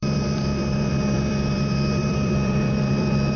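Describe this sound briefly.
Embraer 145's rear-mounted Rolls-Royce AE 3007 turbofan at ground idle, heard from the cabin just ahead of it: a steady low rumble under a high whine.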